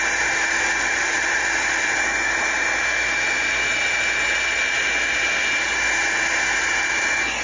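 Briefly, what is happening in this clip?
Revlon hair blow dryer running steadily.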